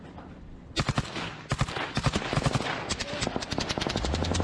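Automatic weapon fire in rapid bursts, starting about a second in and running in quick strings of shots. Near the end a boat's outboard motor starts up and runs with a steady low drone.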